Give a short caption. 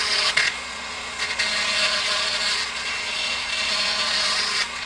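Dremel rotary tool with a sanding drum whirring at high speed as it grinds down the splayed end of a steel motor shaft, so that the shaft will fit back into its bearing.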